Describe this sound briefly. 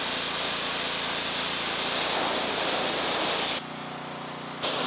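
A DeWalt 3100 PSI gas pressure washer's single-cylinder Honda GCV170 engine running steadily under load, with the loud hiss of the high-pressure spray hitting composite deck boards.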